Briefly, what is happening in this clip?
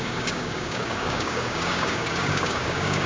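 Propane bobtail tanker truck's engine pulling in a low gear at walking pace, heard from inside the cab, with the cab rattling and knocking over a bumpy gravel road.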